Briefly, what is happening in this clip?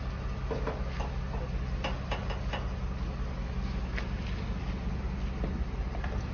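An engine idling steadily.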